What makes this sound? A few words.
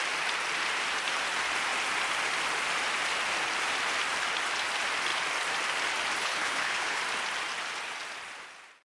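noise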